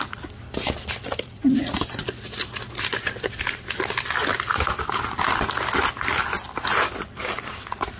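Paper mailers, envelopes and a plastic bag being handled and folded, with irregular crinkling and rustling crackles; the sharpest crackle comes a little past halfway.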